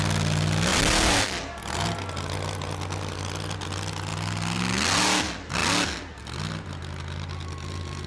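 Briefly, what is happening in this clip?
Monster truck engine revving hard in repeated bursts, settling back to a steady running note in between.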